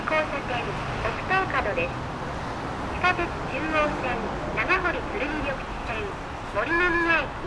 Osaka, Morinomiya subway station entrance - speaker announcement
voice recorded from a small, gritty speaker attached above stair.
南河内郡 (Minamikawachi District), 近畿 (Kinki Region), 日本 (Japan), 30 April 2013, 19:12